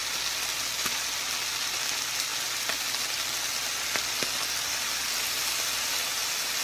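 Chopped chicken thigh, onion and green pepper frying in a hot pan: a steady sizzle with a few sharp pops scattered through it.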